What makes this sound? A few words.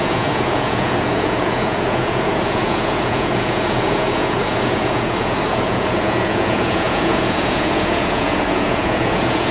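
spray gun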